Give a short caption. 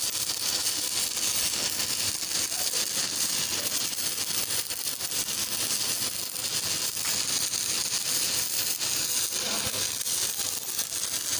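Stick (shielded metal arc) welding on a steel excavator bucket.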